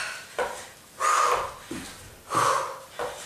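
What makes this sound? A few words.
breathing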